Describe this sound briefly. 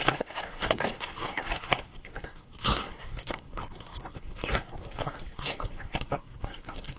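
Thin, brittle sheets of ice crystals from inside a frozen ice ball being pulled apart and crushed by fingers: a dense run of small sharp cracks and clinks, with busier stretches of crackling.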